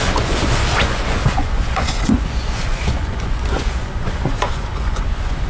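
Bedclothes rustling and a few light taps and knocks as things are handled on a bedside shelf, the loudest knock about two seconds in.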